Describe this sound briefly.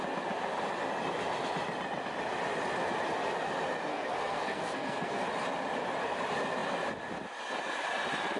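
Freight train wagons rolling past at close range: a loud, steady noise of steel wheels running on the rails.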